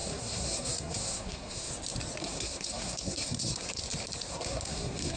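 Aerosol spray-paint can hissing in many short spurts, over a steady low background rumble.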